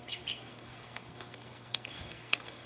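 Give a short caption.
Call duckling peeping in short, high chirps.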